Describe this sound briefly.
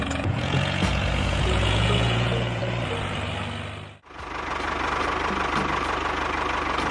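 A motor running steadily as the miniature model tractor drives.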